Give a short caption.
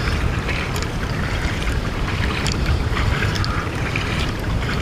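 Kayak paddling: the paddle blades dip and splash in steady strokes and water washes along the hull, with scattered light ticks and drips.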